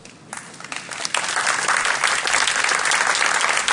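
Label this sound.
audience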